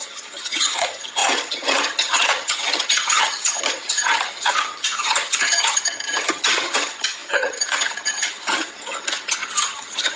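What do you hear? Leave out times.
Close, irregular crunching and clicking of small raw live crabs being bitten and chewed, with crab shells clattering against a glass bowl.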